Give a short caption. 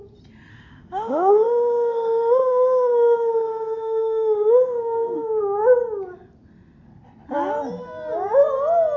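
English springer spaniel howling in long, held notes.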